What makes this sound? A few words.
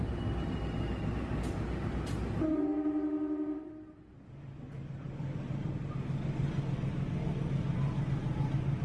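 train horn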